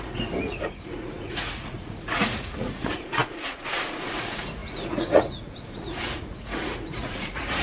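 A small bird chirping short, high notes over and over, about three a second through the second half, with the dry rustle of a bowl scooping loose grain fodder from a pile on a tarp.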